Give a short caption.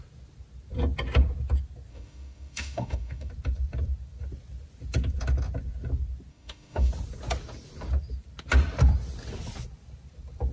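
Scattered light clicks, knocks and handling noise of hand work on a GMT400 steering column.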